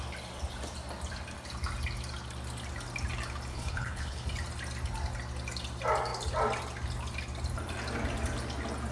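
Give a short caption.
Water dripping and bubbling in a fish tank over a steady low hum.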